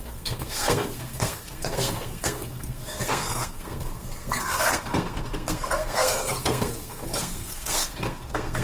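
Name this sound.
stirring spoon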